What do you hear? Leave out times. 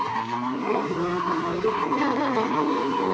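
Nissan Silvia S14's SR20 four-cylinder engine, heard from inside the cabin, held at high revs through drifts, the revs dipping and climbing back several times, with the tyres sliding.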